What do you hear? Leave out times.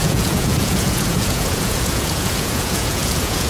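Steady rain with low rolling thunder.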